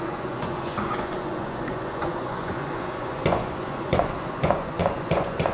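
Wire spider strainer knocking against a stainless steel stockpot, metal on metal: a few faint clicks, then from about halfway a run of sharper taps, roughly three a second, as the strainer is shaken over the pot.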